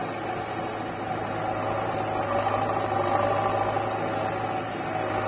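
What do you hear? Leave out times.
Diesel engines of a JCB 3DX backhoe loader and a farm tractor running steadily at work: a constant engine drone with a steady high hiss above it, swelling a little at times.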